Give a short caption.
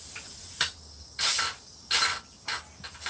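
Pressure cooker venting steam as the pressure is let out, with the chicken porridge inside finished.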